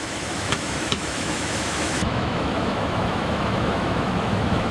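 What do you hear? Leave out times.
Steady rushing of water in a rocky stream.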